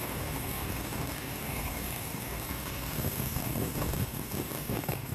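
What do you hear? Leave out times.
Homemade bandsaw mill running, its blade ripping a long baulk of hard jowar wood: a loud, steady mechanical rasp with the machine's drive running underneath.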